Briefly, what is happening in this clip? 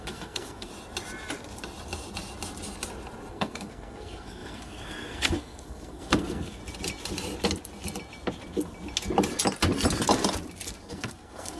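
Scattered metal clicks, knocks and scrapes as a rusty finned cylinder barrel is worked up off a small moped engine's crankcase and handled on the bench.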